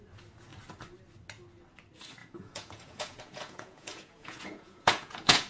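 Small scattered clicks and taps of paper and crafting tools being handled on a work table, with two sharp, louder knocks near the end.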